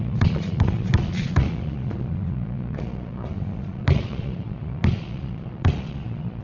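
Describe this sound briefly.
Basketball dribbled on a concrete court: sharp bounces at an irregular pace, sometimes in quick runs, with a low steady rumble underneath.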